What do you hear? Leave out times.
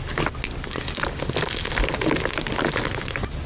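Blocks of crunchy gym chalk crushed and crumbled between the fingers: a continuous gritty crackling broken by irregular sharp cracks as chunks snap apart.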